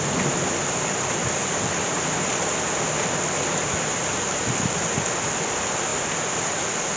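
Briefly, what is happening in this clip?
Heavy rain pouring steadily in a thunderstorm.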